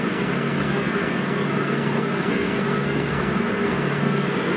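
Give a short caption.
Car ferry's engines and propellers running under way: a loud, steady drone with a slow, regular throb, over the rushing of the wake behind the stern.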